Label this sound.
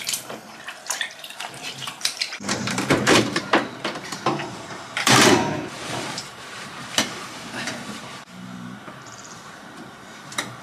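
running water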